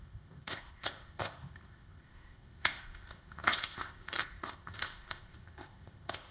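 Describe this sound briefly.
Homemade slime being kneaded and pressed by hand, giving irregular sharp clicks and pops.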